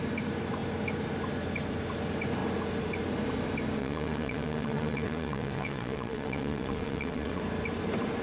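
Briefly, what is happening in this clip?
Semi truck cab interior in slow traffic.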